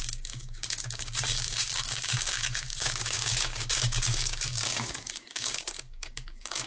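Shiny plastic wrapper of a Panini Prizm trading-card pack crinkling as it is torn open and peeled back off the cards. The crinkling is continuous for about five seconds, then breaks into a few short rustles as the cards are pulled out.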